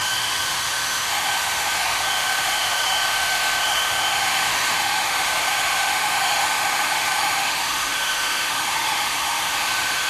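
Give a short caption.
Hand-held hair dryer running steadily, blowing air across wet pour-art resin: a continuous rush of air with a thin, high motor whine.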